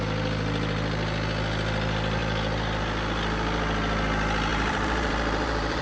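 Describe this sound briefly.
Bobcat Toolcat 5600's turbo diesel engine running at low revs while the machine manoeuvres.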